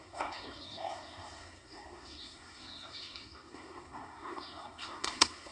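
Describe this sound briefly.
Dogs play-wrestling on a tile floor: faint scuffling.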